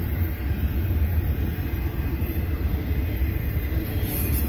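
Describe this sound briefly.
Double-stack container freight train rolling past: a loud, steady rumble of cars on the rails.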